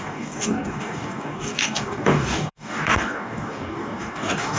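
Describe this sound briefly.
Kitchen knife cutting a green bell pepper on a wooden cutting board.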